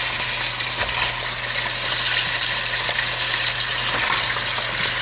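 Wild salmon pieces sizzling in a hot stainless steel skillet: a steady frying hiss with a few faint pops.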